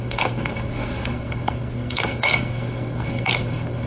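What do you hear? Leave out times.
Scattered sharp clicks from a computer mouse and keyboard being worked, about nine at irregular spacing and some in quick pairs.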